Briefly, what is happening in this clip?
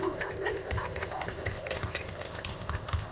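A vehicle engine running steadily with an irregular clattering noise, and faint voices in the background.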